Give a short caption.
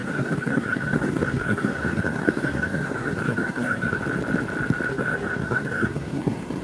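Heavy rain falling steadily, a dense even hiss.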